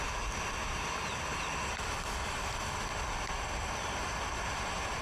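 A spoon clinks lightly against a stainless steel camping mug, about two seconds in and again about three and a half seconds in, while coffee is spooned in. Under it runs a steady rushing noise with a low rumble.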